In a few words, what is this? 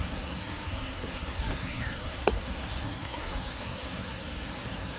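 outdoor ambience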